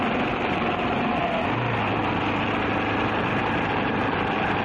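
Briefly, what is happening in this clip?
Yamaha XT250 single-cylinder four-stroke motorcycle engine running under way, nearly buried in heavy wind noise on the microphone.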